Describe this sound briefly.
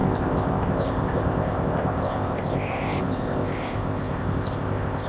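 Outdoor city-park ambience: a steady low rumble of distant city traffic.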